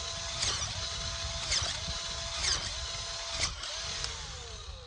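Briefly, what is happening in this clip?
Cordless electric auger drill boring into untilled soil.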